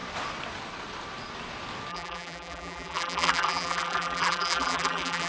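Model train running on the layout track: a steady electric motor whine with rolling wheel noise, which gets louder about three seconds in, with clicks from the wheels over the rail joints.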